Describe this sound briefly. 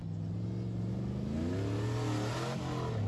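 Off-road truck engine revving hard as it drives close past.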